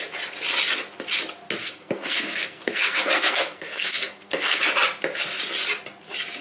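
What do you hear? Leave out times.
A kitchen utensil scraping and stirring through cake batter in a plastic measuring jug, in quick repeated strokes: beaten egg whites being folded gently into sponge batter.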